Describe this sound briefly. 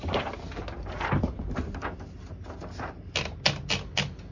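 Paper being loaded into a 1958 Royal Speed King portable typewriter: the platen turns with a string of small ratcheting clicks and paper rustle.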